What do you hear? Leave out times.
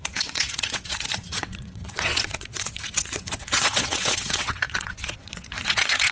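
Plastic wrapping crinkling and tearing as it is pulled off a toy pumpkin capsule.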